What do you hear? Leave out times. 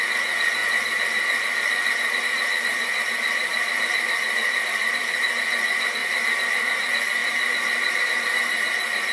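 Sieg SC3 mini lathe running while a boring tool takes a light finishing cut inside an aluminium cylinder held in a four-jaw chuck.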